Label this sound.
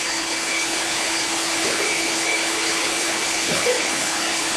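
motor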